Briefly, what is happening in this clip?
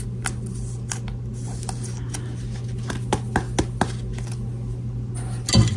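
Small clicks and taps of hard clear plastic as a trading card is fitted into a plastic card holder and set on a display stand.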